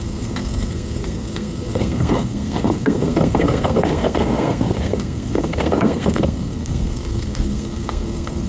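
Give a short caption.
Butter sizzling in a hot nonstick frying pan, a steady hiss.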